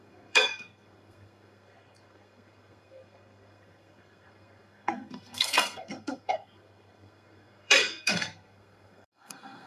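Metal ladle clinking against a pot and a glass jar while banana mash is scooped into the jar: one clink about half a second in, a quick cluster of clinks around the middle, and two more near the end.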